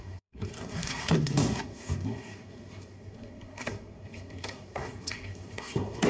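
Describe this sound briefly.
Scattered knocks and clatters of hard objects being handled on a workbench.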